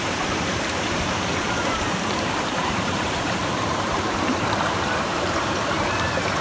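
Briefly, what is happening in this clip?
Spring water running steadily down a small cascade, an even, unbroken rush of flowing water.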